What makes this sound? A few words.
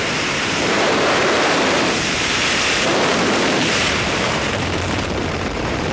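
wind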